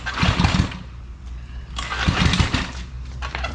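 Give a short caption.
An engine.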